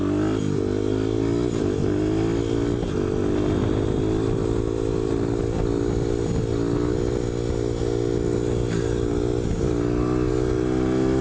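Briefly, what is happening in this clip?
2001 Honda XR100R's single-cylinder four-stroke engine running under throttle through a wheelie.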